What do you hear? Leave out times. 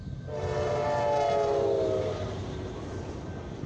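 Amtrak Talgo passenger train passing at speed: its horn gives a short blast.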